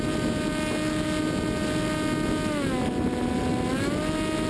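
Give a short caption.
Electric motor and propeller of an FPV model plane heard through its own onboard camera: a steady whine whose pitch dips and comes back up several times, over a rush of airflow noise.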